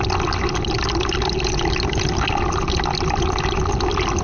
Source-Seine, France - Seine spring
The Seine river is 777,6 km long. This is here the sound of the countless streamlets which nourish the river.